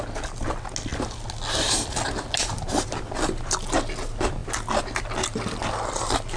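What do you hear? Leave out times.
A person eating pasta close to the microphone: chewing and crunching.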